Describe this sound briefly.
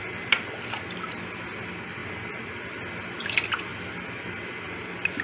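Wet spider conch shells clicking and knocking against each other and the pot as a hand moves them about, with water dripping off them; a few scattered sharp clicks.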